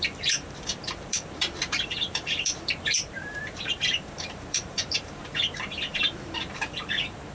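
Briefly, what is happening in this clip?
A budgerigar preening.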